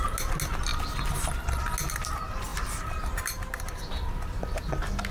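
Hand eating from stainless-steel dishes: fingers scraping and picking food, with a few sharp clicks of fingers and nails on the steel plate and bowl, the loudest about one and a half and three seconds in, over close-miked chewing.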